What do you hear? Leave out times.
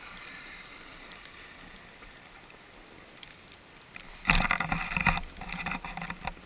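Snowboard sliding and carving down groomed snow, a steady low swishing.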